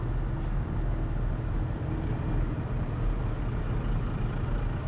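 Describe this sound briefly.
Renault lorry's diesel engine running steadily as the truck creeps across a yard, heard from outside the cab as a constant low drone.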